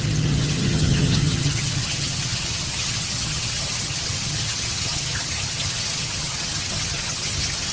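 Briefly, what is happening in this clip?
Thunderstorm: steady rain with rolling thunder.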